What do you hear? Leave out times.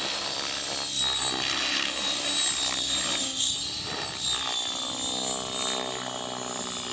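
Align T-REX 700E electric RC helicopter in flight: a steady high-pitched motor whine with rotor-blade noise whose pitch rises and falls as it manoeuvres.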